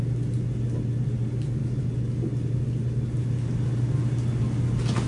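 A steady low hum over a faint rumble. Near the end come a few short knocks and clicks, one louder than the rest.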